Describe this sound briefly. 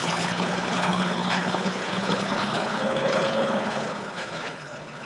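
Massey Ferguson 1200 articulated tractor's Perkins six-cylinder diesel engine running steadily as the tractor drives along.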